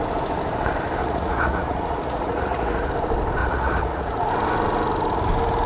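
Yamaha Fazer 250's single-cylinder engine running steadily at low speed as the motorcycle rolls along, with wind noise on the microphone.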